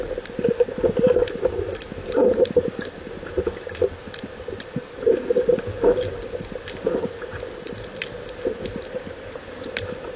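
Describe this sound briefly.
Underwater sound heard through a camera's housing: water movement over a steady low drone, with scattered faint clicks and knocks.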